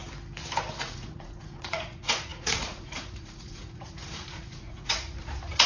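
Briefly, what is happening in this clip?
Plastic packaging bag crinkling and rustling as a vacuum cleaner part is unwrapped by hand, with irregular sharp crackles.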